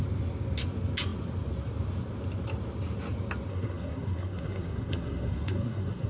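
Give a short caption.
Scattered small clicks and taps of a screwdriver backing out the screws that hold a squirrel-cage blower's motor.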